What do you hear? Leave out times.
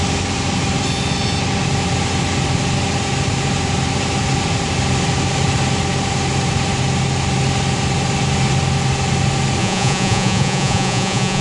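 Piper Saratoga's six-cylinder Lycoming piston engine and propeller droning steadily in flight, heard from inside the cabin over the rush of airflow.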